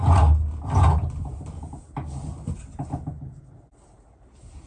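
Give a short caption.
Rope rasping through an overhead hoist as it is pulled hand over hand to lift a large water jug, in a series of pulls.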